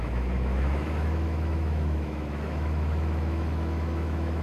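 Kubota M1-85 tractor's diesel engine running steadily with a low drone, driving a rotary tiller through the PTO so the tiller blades spin in the air.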